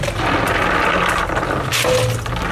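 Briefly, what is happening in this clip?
Freshwater snails being washed by hand in a plastic basin of water: shells clattering and grinding against each other with water sloshing, and many sharp clicks of shell on shell.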